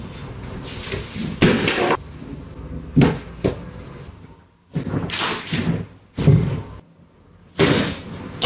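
Irregular bangs and clatters, about half a dozen sharp hits, as a dog pulls a plastic wastebasket down onto a tile floor and knocks objects about while rummaging through it.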